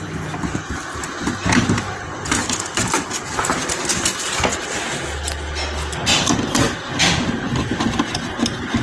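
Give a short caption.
Screwdriver driving screws to fasten a circuit board onto a TV's sheet-metal back panel: irregular clicks, taps and scrapes of metal on metal.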